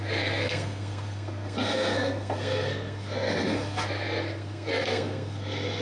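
A man breathing hard from exertion during a bodyweight exercise set: loud, noisy breaths about every second or so. A steady low hum runs underneath.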